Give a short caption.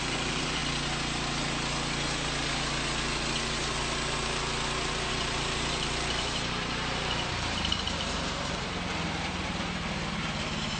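Woodland Mills HM130 band sawmill's gasoline engine running steadily while the blade cuts through a log.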